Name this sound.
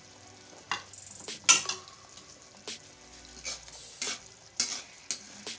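wok stirring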